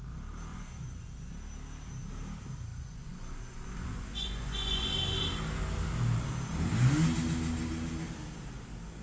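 A motor vehicle's engine rumbling, building up and rising in pitch to its loudest about six and a half seconds in, then easing off, as if it accelerates past.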